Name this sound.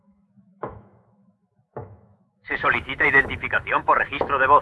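speech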